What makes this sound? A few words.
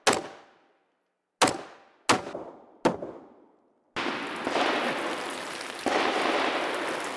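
rifle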